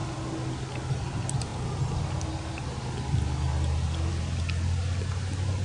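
A van's engine idling with a steady low hum, a little louder about halfway through.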